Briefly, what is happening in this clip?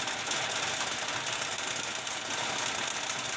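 Ridgid drain-cleaning machine running, its spinning steel snake cable rattling steadily as it turns in the pipe.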